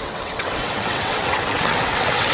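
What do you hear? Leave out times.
Ocean surf breaking on a sandy beach.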